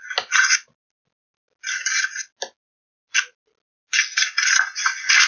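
Glossy magazine pages being leafed through and handled, paper rustling in short bursts with gaps between them, busier and longer near the end.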